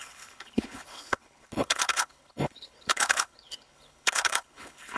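Camera shutter firing in three quick bursts of several frames each, about a second apart.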